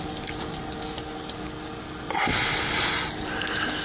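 A faint steady hum throughout, and about two and a half seconds in a single short breathy voice sound from the person holding the meter, such as a grunt or exhale.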